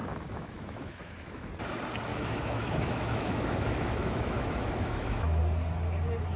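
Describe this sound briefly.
Steady low drone of a propeller aircraft heard from inside the cabin.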